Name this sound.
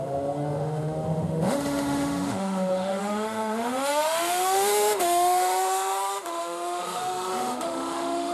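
motorcycle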